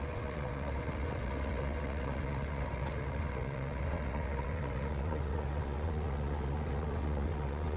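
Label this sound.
bulldozer engine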